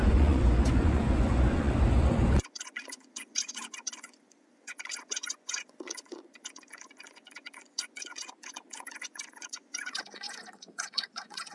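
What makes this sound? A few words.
laptop keyboard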